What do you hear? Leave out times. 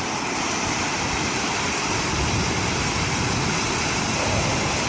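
Creek in flash flood: fast, muddy floodwater rushing and churning in standing waves, a steady loud rush of water noise.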